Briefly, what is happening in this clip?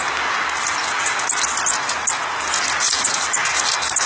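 Scattered small high clicks and crackles of a Eurasian red squirrel taking and husking seeds from a hand, over a steady hiss.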